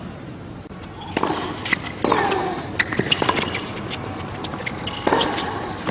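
Tennis rally on a hard court: sharp racket strikes and ball bounces at an irregular pace, starting about one and a half seconds in, with short sneaker squeaks and footsteps between them over a hushed crowd.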